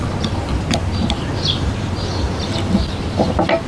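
Small clicks and knocks of a spanner and carburetor parts being handled and set down, with a quick clatter of several knocks about three and a half seconds in, the loudest sound.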